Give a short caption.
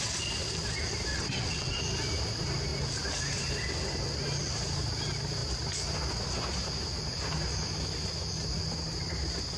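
Steady, high-pitched drone of insects.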